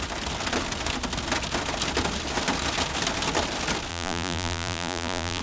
Sound effects > Natural elements and explosions
Raining on a car, but you are inside! the car is a Peugeot 407 recorded with a pair of clippy em172 recorded on zoom F3 France, dec 2025